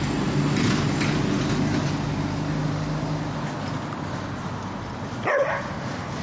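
A dog gives a single short, sharp bark about five seconds in, sweeping up in pitch. Under it, a steady vehicle engine hum fades away.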